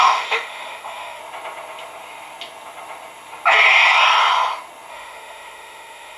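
Two loud, breathy bursts about four seconds apart, each about a second long, over a steady low hiss: hard exhalations of a lifter straining through heavy one-arm dumbbell curls.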